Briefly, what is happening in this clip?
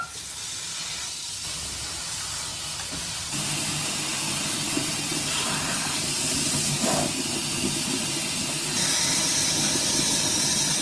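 Kitchen tap water running and splashing over fresh herbs in a steel colander as they are rinsed by hand. The hiss of the water steps up and down in level several times.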